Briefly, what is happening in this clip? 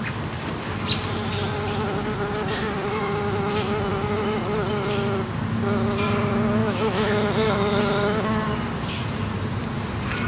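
Late-summer insect chorus: a steady high-pitched trill of crickets.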